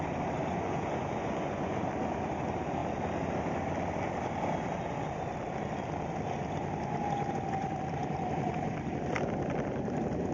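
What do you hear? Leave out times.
Harley-Davidson touring motorcycle's V-twin engine running steadily as it rides slowly in a group of other motorcycles.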